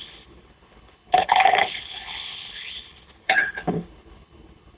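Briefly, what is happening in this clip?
Carbonated soda water poured from a plastic PET bottle into a drinking glass in two pours, splashing and glugging, with the fizz hissing and dying away after each pour.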